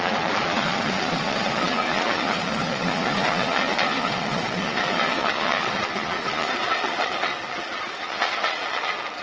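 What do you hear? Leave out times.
A diesel locomotive hauling a train of freight wagons passes close by with its engine running.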